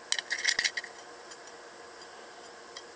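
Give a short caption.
Metal tongs clicking and clattering against a frying pan and a ceramic plate in short clusters.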